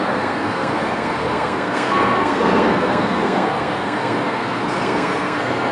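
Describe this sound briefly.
Automatic bread production line running: dough-sheeting rollers and conveyor belts making a steady mechanical noise with a constant low hum.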